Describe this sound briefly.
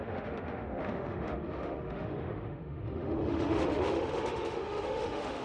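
F-35A Lightning II's single jet engine in a flying display.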